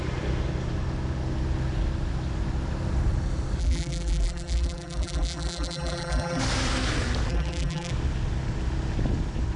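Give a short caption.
Steady low rumble of a vehicle on the move, with engine and road noise.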